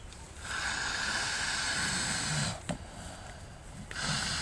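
Water buffalo, head roped tight to a tree trunk, breathing hard: two long, hissing blows, each about two seconds, with a short pause between.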